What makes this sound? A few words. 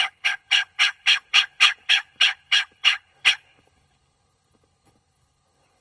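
turkey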